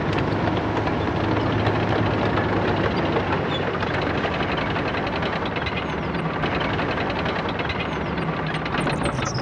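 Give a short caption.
Tank running steadily with a low engine hum.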